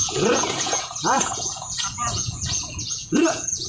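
A man's short rising calls to a pair of plough oxen, three of them, the last and loudest near the end, with high chirping, likely birds, throughout.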